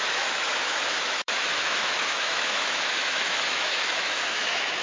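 Steady hiss of breaking surf and whitewater rushing in the shallows, broken for an instant a little under one and a half seconds in.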